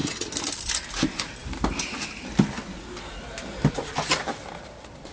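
Irregular clicks, knocks and light metallic rattles as a sprung steel foothold trap and its chain are picked up and handled.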